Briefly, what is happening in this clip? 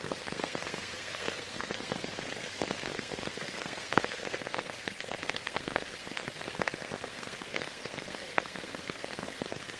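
Steady hiss with scattered crackles and pops: the surface noise of a blank optical soundtrack on old film.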